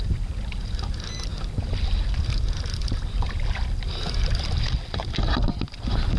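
Wind on the microphone and water against a kayak, with a cluster of knocks and clatters about five seconds in as the camera is handled against the fishing reel.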